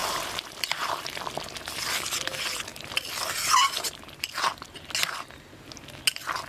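Metal spatula stirring and scraping a thick, wet mixture of potato, poppy-seed paste and milk khir around an aluminium kadai, in repeated irregular strokes.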